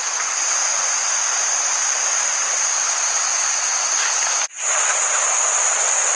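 Steady high-pitched insect chorus over a faint hiss, which cuts out for an instant about two-thirds of the way through.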